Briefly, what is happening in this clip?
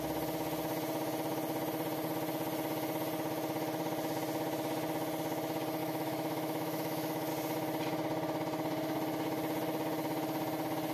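Air compressor running steadily for paint spraying, a constant, unchanging hum.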